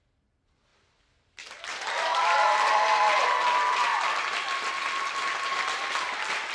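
Church congregation bursting into applause and cheering after about a second and a half of near silence, with whoops and a long held high cry or whistle among the clapping.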